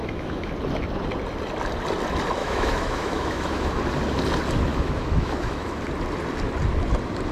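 Wind buffeting the microphone over the sea washing against a rocky shore: a steady rushing noise with a low rumble.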